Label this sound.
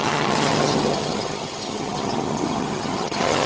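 ocean waves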